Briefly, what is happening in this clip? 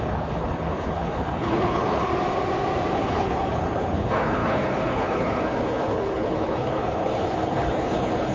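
Busy multi-lane highway traffic.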